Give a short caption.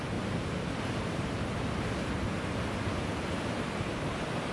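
Heavy ocean surf breaking and washing over coastal rocks, a steady rush of churning water, with wind rumbling on the microphone.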